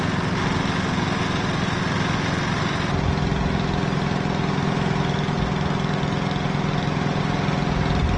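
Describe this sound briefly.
Small portable petrol engine unit running steadily at a constant speed, a lawnmower-like drone.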